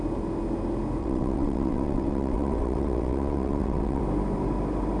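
Steady engine and tyre noise of a car driving along, heard from inside the cabin.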